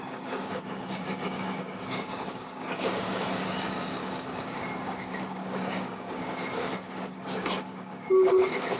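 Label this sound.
marker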